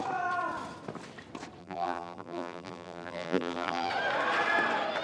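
Tennis ball struck with racquets in a rally, a few sharp hits spaced well over a second apart, over faint background voices.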